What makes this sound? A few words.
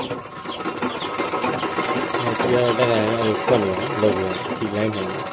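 sewing machine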